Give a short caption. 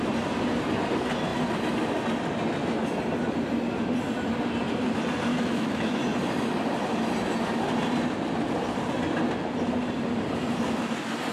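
Freight train cars rolling past at close range: a loud, steady rumble and rattle of steel wheels on the rails.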